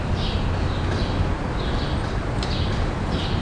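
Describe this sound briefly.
Chainsaw chain rivet being spun in a Carlton rivet spinner as its crank is worked: faint, irregular short metal-on-metal squeaks over a steady low hum.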